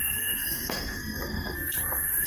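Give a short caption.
Tropical forest ambience.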